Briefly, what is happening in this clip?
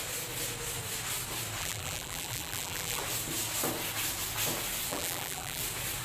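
Cloth rubbing across a chalkboard, wiping off the chalk in a steady run of scrubbing strokes.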